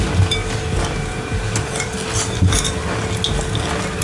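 A wooden spoon stirring a thin sauce in a glass bowl, with a few soft knocks of the spoon against the glass.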